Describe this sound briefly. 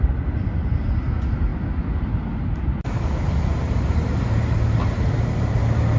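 Steady low outdoor rumble with no distinct events.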